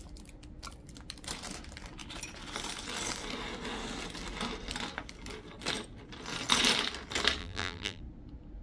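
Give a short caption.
Loose Lego bricks clattering and clicking against each other and the tabletop, with a clear plastic bag rustling and crinkling as the pieces are tipped out and moved about.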